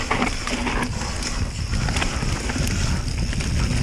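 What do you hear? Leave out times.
Enduro mountain bike riding fast down a dirt singletrack: wind rumbling on the camera microphone and tyres on dirt, with frequent knocks and clatters as the bike goes over bumps.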